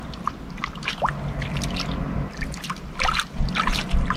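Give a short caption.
Lake water quietly lapping and sloshing among shoreline rocks.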